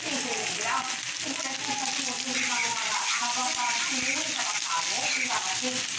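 Eggs and diced meat frying in hot oil in a nonstick frying pan, sizzling steadily while a fork stirs and scrambles them against the pan.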